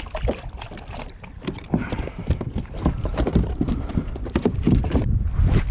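Irregular knocks and clicks against a plastic kayak hull and fishing gear, with water sloshing, the sharpest knock about one and a half seconds in.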